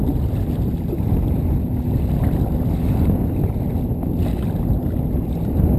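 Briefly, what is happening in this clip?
Strong wind buffeting the action camera's microphone in a deep, rough rumble that swells and eases, with choppy waves splashing against the hull of an Ascend FS12T fishing kayak as it is paddled.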